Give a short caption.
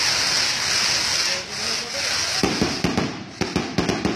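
Fireworks.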